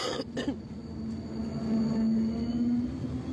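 A man clears his throat and coughs twice, then a tram's steady electric hum, swelling a little in the middle.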